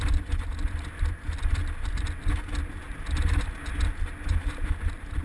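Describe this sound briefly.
Mountain bike riding down dirt singletrack, heard from the bike: tyres crunching over dirt and the bike rattling and knocking over bumps in an uneven, continuous stream. Wind rumbles heavily on the microphone throughout.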